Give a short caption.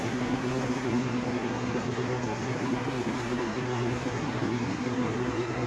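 Taiwan Railways EMU800-series electric multiple unit standing at the platform, its air-conditioning and auxiliary equipment giving a steady hum with several low tones.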